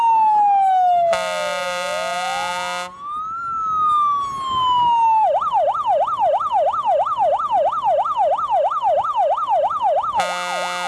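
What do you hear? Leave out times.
Star 266 fire engine's siren with its horn.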